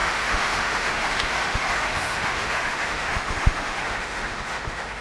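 A large auditorium audience applauding in a steady wash of clapping, which tapers off near the end.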